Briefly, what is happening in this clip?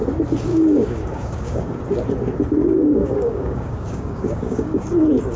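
Domestic pigeons cooing, about four rounds of low, wavering coos.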